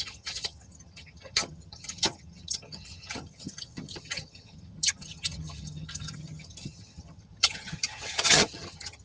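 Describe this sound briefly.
Close-up eating sounds: chewing and lip smacking of a mouthful of food, with many small scattered clicks.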